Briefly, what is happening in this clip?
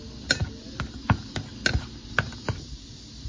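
A plastic rice paddle scraping and tapping against a stainless steel bowl as rice is mixed, with scattered clicks.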